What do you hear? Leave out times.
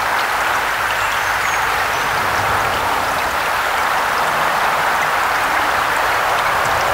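Shallow stream trickling over rocks, a steady quiet wash of water.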